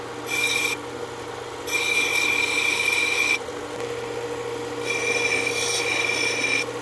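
Bench grinder running briefly, its wheel grinding a steel gouge tip back past pitting, then a powered flat-disc sharpener humming steadily while a steel gouge is pressed to its spinning abrasive disc in four strokes of hissing grinding, each one to two seconds long.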